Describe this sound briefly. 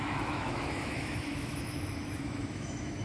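A CAF Urbos 100 light rail tram pulls away and passes close by, with a steady low rumble and hum.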